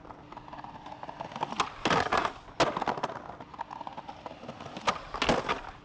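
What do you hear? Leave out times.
A skateboard rolling over stone paving, broken by about a dozen sharp, irregular clacks of the board and its wheels hitting the ground, as tricks on a concrete ledge are attempted.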